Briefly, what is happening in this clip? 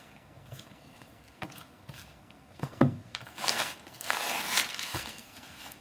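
Cardboard shoebox lid being handled and set down, with a few light knocks.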